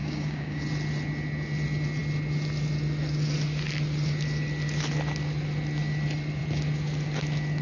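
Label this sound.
tortoise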